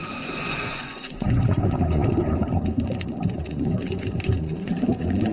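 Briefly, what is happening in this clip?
Scuba diver breathing underwater through a regulator: a short hiss on each inhale.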